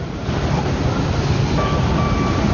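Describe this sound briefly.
Forklift engine running with a steady low hum under loud warehouse noise.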